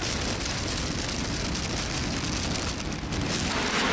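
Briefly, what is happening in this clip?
Storm-force wind gusting hard across the microphone, a loud rumbling buffeting that swells and eases with each gust.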